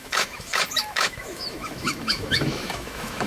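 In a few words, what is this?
camera shutter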